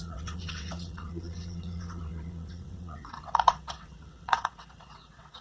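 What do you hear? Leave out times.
Sheets of stiff paper pattern crinkling and rustling as they are cut with scissors and handled, with several sharp crisp clicks.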